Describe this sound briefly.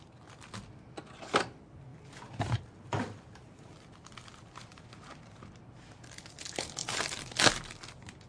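Plastic shrink wrap torn off a trading-card box and foil card packs ripped open and handled: a string of short rips and rustles.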